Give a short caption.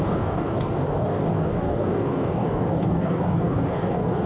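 Car engine and tyre noise heard from inside the cabin while driving, the engine note rising and falling gently with speed.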